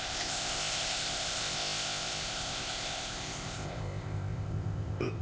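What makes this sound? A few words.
sizzling pan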